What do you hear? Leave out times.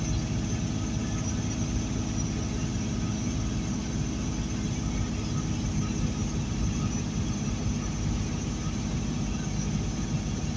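Heavily loaded semi truck running steadily at highway speed: a low, even engine drone with tyre and road noise, and a few faint clicks.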